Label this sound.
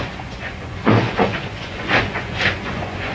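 cabinet drawers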